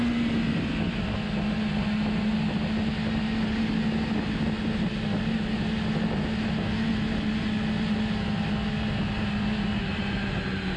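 600-class inline-four sport motorcycle engine running at steady cruising revs with wind rushing past. The engine note drops a little just after the start and again near the end.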